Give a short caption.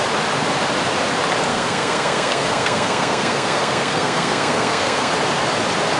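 Steady rush of a forest stream running over rocks.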